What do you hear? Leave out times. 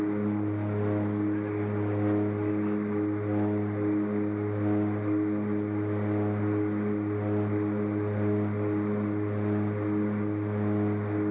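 Seaplane's propeller engines at take-off power, heard from inside the cabin, as the plane climbs away from the water.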